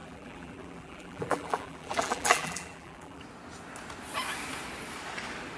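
Wooden loom parts knocking and clacking as gauze is woven: a quick run of sharp knocks about one and a half seconds in and again about two and a half seconds in, then a click and a soft hiss from about four seconds in.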